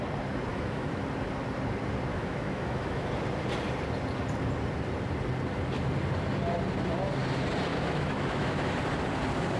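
Steady traffic and idling-engine noise, heard from inside a parked car. It grows slightly louder over the last few seconds as an SUV drives past close in front.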